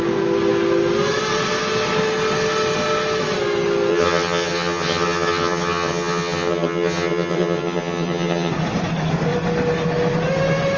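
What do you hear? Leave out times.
Chime steam whistles of several Cass Shay and Climax geared steam locomotives blowing together in long overlapping blasts, over a hiss of steam.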